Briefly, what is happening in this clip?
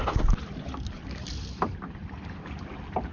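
Water slapping against the hull of a small open boat, with wind on the microphone and scattered light knocks.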